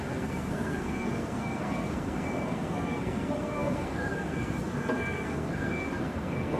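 Kintetsu electric train approaching the station: a steady rumble with faint high steady tones, growing a little louder near the end.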